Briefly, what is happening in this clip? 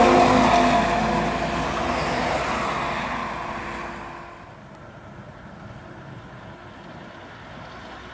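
Road traffic passing close.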